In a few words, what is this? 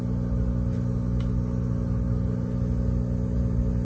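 aquarium pump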